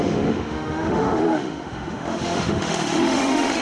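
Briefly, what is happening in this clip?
Engines running close by, their pitch rising and falling as they pass.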